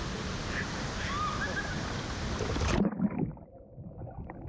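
Waterfall's rushing water filling the pool, with voices calling out over it. About three seconds in, the microphone goes underwater and the sound turns abruptly muffled and dull, with bubbling and knocks.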